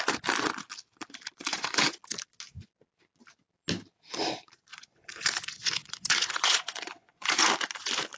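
Foil wrappers of 2015 Donruss soccer card packs being torn open and crinkled by hand, in irregular crackling bursts with short pauses.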